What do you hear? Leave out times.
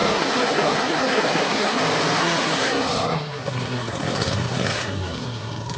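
Supercharged V8 of a Lamborghini-bodied drag car running at a steady idle.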